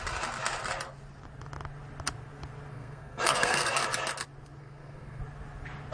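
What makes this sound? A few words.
welder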